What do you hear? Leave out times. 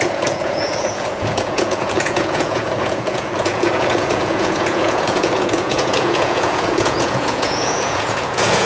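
HO scale model train running along the track, its wheels clicking over the rail joints.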